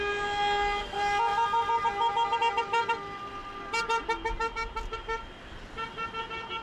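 Car horns honking as a line of cars drives past: one long held blast, then quick runs of short repeated honks, about five a second, breaking off and starting again, over the hum of passing traffic.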